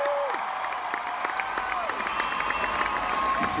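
A large arena crowd cheering and clapping, with drawn-out high screams rising above the applause.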